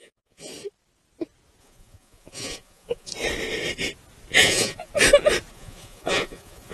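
A person's ragged gasping breaths in short, irregular bursts, some with a brief voiced catch, growing louder through the clip.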